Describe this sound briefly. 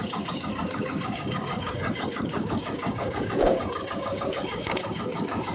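Fishing boat's engine running steadily.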